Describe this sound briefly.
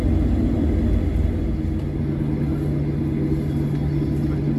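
Cabin noise of a Boeing 737-900ER taxiing, heard from a window seat over the wing: a steady low rumble from its CFM56 engines at taxi power and the rolling airframe.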